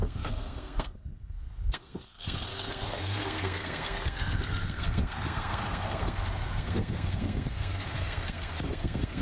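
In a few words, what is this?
truck engine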